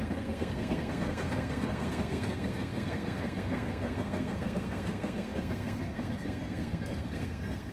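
Freight cars loaded with trash containers rolling past: a steady, loud rumble of steel wheels on rail. A faint thin high squeal comes in near the end.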